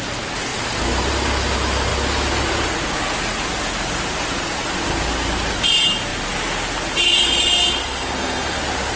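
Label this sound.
traffic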